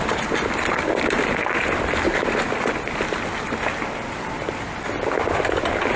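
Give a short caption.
Bicycle riding over a bumpy grass and dirt path: a steady rustle of tyres and grass, thick with small rattles and clicks from the bike jolting over the rough ground.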